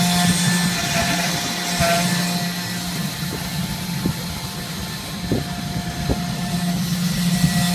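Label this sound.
CNC router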